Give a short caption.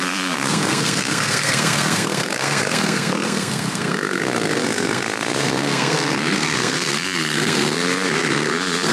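Enduro dirt bike engines revving hard and easing off as riders power their rear wheels through deep mud, one bike after another, the engine pitch climbing and dropping again and again.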